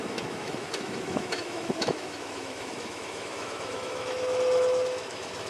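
Motorcycle riding along a road: running engine and passing-air noise, with a few sharp clicks in the first half. A steady mid-pitched tone sounds for about a second near the end and is the loudest sound.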